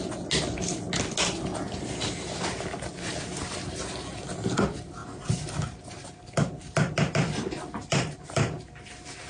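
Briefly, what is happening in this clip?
Painting turntable spun by hand with the wet canvas on it.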